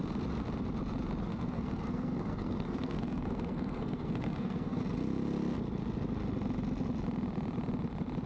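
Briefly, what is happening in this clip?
Briggs & Stratton LO206 single-cylinder four-stroke kart engine running steadily, its note wavering slightly.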